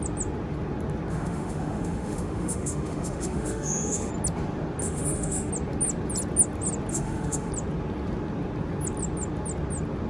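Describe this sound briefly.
Common marmosets calling with many short, very high-pitched chirps.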